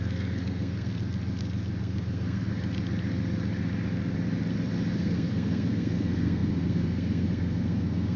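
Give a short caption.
Aurizon diesel-electric locomotives 2837 and 4049 working under load as they haul a long freight train away, a steady low engine rumble that slowly grows louder.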